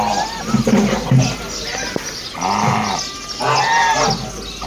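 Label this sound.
goose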